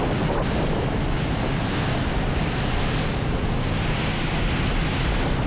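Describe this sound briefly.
Wind buffeting the microphone on the open deck of a moving ferry, over the rush of choppy water alongside.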